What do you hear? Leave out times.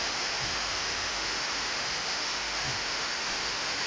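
Heavy summer rain pouring onto a flooded street, a loud, steady hiss of rain and running water. Now and then a car drives through the floodwater, its engine heard low under the rain.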